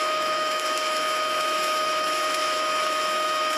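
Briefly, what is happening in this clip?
Stick (SMAW) welding arc from a 3/32-inch electrode at 40 amps on 1/8-inch steel sheet, burning steadily as an even crackling hiss.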